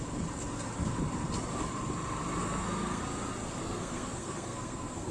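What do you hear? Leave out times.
Heavy wind noise on the microphone of a moving motorbike, with the bike's engine running underneath. A faint whine rises and falls a few times.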